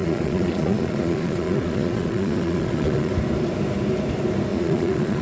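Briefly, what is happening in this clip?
A steady low hum.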